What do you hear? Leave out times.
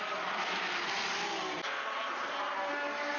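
Racing saloon cars' engines running hard as they pass one after another, each engine note falling in pitch as it goes by, with sudden jumps from one pass to the next.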